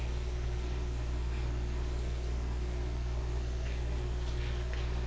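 Steady low electrical hum with a faint higher tone, picked up by the webcam microphone, and a faint rustle of paper being handled around four seconds in.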